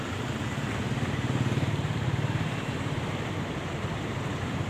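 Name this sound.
traffic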